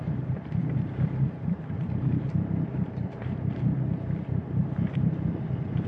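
Wind buffeting the microphone on the deck of a gaff-rigged schooner under sail: a low rumble that swells and falls unevenly, with a few faint ticks from the boat.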